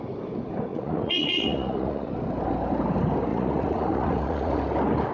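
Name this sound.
vehicle horn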